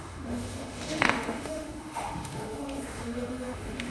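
A child's voice speaking quietly, with a short sharp sound about a second in.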